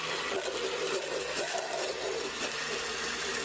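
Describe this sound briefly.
Electric countertop blender running, grinding cooked chickpeas and onion into a thick dough, with more chickpeas dropped in through the lid hole as it runs.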